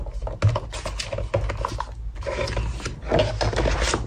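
Crinkling and rustling of cellophane-wrapped card and paper packs and a paper catalogue being picked up and moved across a desk, in irregular short rustles with a louder stretch about three seconds in.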